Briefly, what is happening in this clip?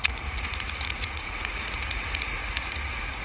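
Skateboard wheels rolling fast down rough asphalt, with wind noise on the microphone: a steady low rumble and hiss, broken by scattered sharp clicks.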